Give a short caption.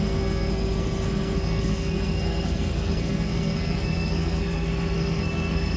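A helicopter's engine and rotor heard from inside the cabin in flight: a steady drone with a constant whine over a low rumble.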